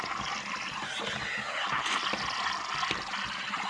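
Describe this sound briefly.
Espresso machine steam wand hissing and gurgling steadily in a stainless steel pitcher, frothing almond milk with matcha.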